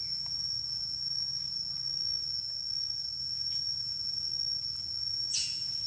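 An insect trilling steadily in one high, unbroken tone, with a low rumble beneath and a brief click about five seconds in.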